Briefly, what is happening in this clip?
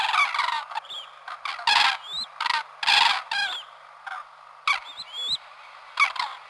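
A flock of common cranes calling in flight.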